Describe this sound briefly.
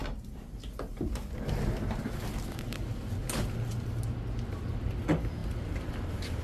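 A door being opened.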